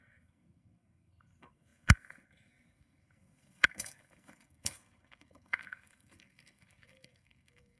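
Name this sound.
clicks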